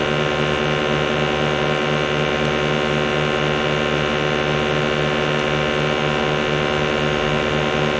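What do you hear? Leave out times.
Steady electric hum of a small motor, even and unchanging, with a faint high whine over it.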